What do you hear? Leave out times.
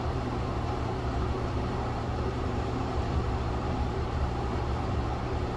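Steady low hum of a ventilation fan, unchanging throughout.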